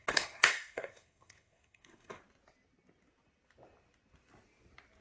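Plastic parts of a Hoover Power Path carpet washer being handled. Three sharp clacks in the first second, the second the loudest, then a few faint taps.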